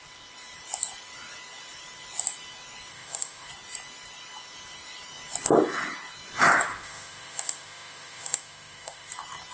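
Computer mouse buttons clicking: a dozen or so short, sharp clicks at irregular intervals as drawing points are picked. There are two duller, fuller sounds about five and a half and six and a half seconds in.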